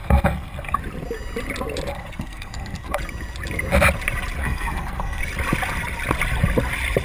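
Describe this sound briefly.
Underwater sound heard through a camera housing: a faint steady water noise with a few sharp knocks.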